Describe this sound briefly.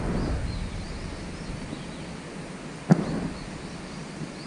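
Outdoor riverside ambience.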